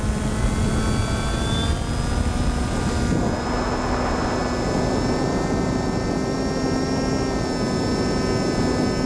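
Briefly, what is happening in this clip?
FPV drone's motor and propeller whine over a rush of wind noise, its pitch changing with the throttle.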